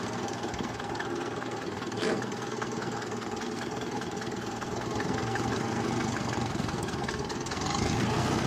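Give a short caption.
Massey Ferguson TEF-20 tractor's four-cylinder diesel engine running, first ticking over at idle.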